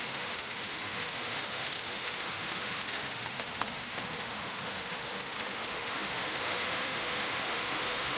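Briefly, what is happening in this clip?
Radiator recycling line running steadily: a dense, even machine noise with a fine rattle of small shredded metal pieces coming off the conveyor belt.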